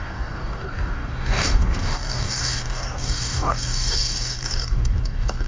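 Fishing reel whirring and ratcheting with something pulling on the line and the rod bent under load. The whirr runs from about one and a half seconds in to nearly five seconds, then gives way to scattered clicks. A steady low hum sits underneath.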